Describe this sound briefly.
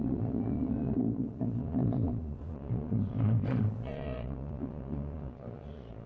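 JR West commuter train heard from just behind the driver's cab.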